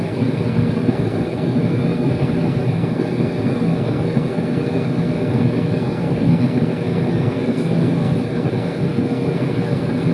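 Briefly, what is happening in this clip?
Steady low roar with a constant hum from a gas stove burner and range hood while stir-frying in a steel wok.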